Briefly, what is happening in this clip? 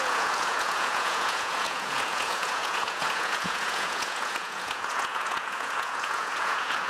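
Congregation applauding, a dense patter of many hands clapping.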